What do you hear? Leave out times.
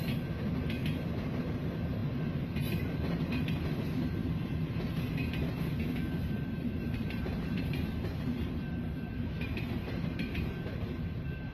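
CN mixed freight train rolling slowly past: a steady low rumble of wheels on rail, with scattered clicks as the wheels cross the rail joints.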